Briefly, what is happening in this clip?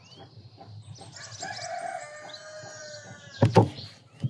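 Small songbirds chirping and singing in the background throughout.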